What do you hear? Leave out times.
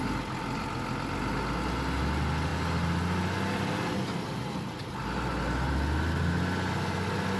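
New Holland TM140 tractor's diesel engine running while driving, heard from the driver's seat, its revs climbing and easing off several times.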